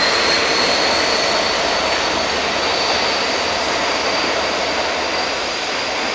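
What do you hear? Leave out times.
Class 43 diesel power cars of a departing High Speed Train pulling away into the distance: a steady engine drone with a high whistle that slowly rises in pitch, fading gradually.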